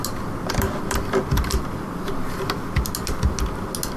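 Computer keyboard keys and mouse buttons clicking in an irregular run of short taps, from entering shortcuts and selecting points in Blender.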